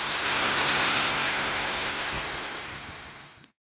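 Sea surf breaking on a rocky pebble shore, a steady rush of water that swells up, slowly fades, and cuts off abruptly about three seconds in.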